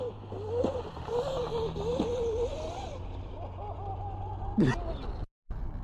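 Electric motor whine of a Sur Ron-powered 72-volt go-kart, rising and falling in pitch as the throttle is worked around a parking lot. A brief loud yell near the end.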